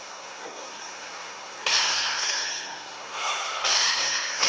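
A 100 kg barbell power clean being lifted: over a steady hiss, a sudden loud burst of noise comes about two seconds in, then more sudden bursts near the end.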